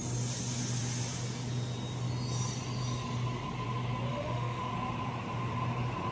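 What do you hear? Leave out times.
Sydney Trains B-set double-deck electric train pulling away from the platform. A steady low hum is heard throughout.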